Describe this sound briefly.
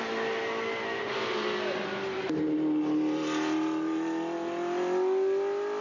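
Porsche 908/3's 3.0-litre flat-eight racing engine running hard on track.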